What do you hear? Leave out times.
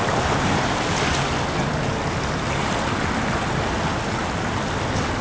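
A steady rush of wind and water washing along the shore, with a faint low hum underneath.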